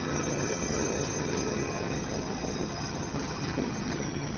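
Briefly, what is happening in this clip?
Freight train of covered hopper cars rolling past, with steady wheel-on-rail rumble and clatter.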